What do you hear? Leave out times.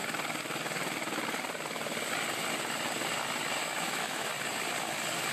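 A CH-53 heavy transport helicopter, powered by twin turboshafts, hovering low with a sandbag load slung beneath it. Its rotor and engines make a loud, steady noise with a thin high whine over it.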